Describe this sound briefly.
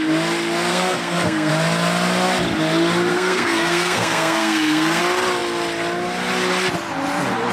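Nissan 370Z's V6 held at high revs while its rear tyres squeal through a smoky burnout and donuts; the engine note wavers up and down as the revs rise and fall.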